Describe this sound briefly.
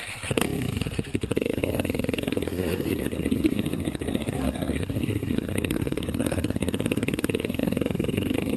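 Quad (ATV) engine idling with an even beat.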